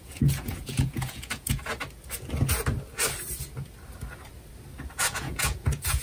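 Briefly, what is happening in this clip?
Glue stick rubbed back and forth over paper in faint scratchy strokes, on and off, with a couple of light knocks.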